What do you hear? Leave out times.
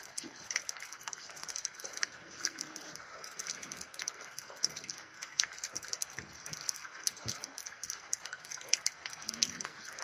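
Steady rain-like hiss with a dense, light patter throughout, and now and then a short, low grunt from the playing puppies.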